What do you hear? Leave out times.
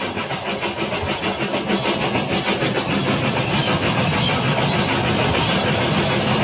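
Battery-powered toy trains running on plastic track, a steady whir and fast clicking of the motors and wheels.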